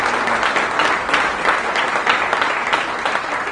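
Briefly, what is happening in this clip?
A seated audience applauding in a hall: a dense, sustained round of clapping.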